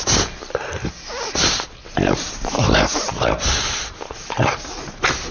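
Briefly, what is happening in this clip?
French bulldog recorded close up, sniffing, grunting and groaning in short irregular bursts with noisy breaths between them.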